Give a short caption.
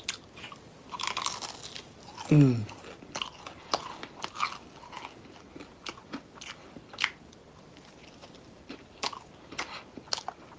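Close-up chewing and biting of battered fried fish and fries: scattered crunches and wet mouth clicks.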